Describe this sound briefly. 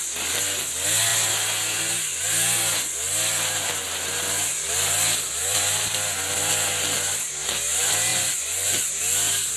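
Echo RM435 40cc two-stroke brush cutter running at high throttle, its nylon trimmer line cutting thick grass. The engine pitch dips and recovers over and over as the line bites into the dense growth.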